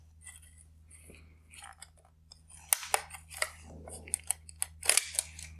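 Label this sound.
plastic parts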